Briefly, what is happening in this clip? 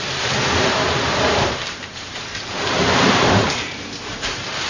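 Plastic wrap around a couch section crinkling and rustling in repeated surges as the wrapped piece is pushed and slid along the floor.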